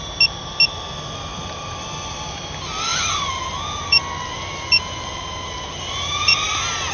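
DJI Neo 2 mini drone's propellers whining in flight, the pitch bending up and down as it swings through a 180-degree drift manoeuvre. A few short high beeps sound now and then.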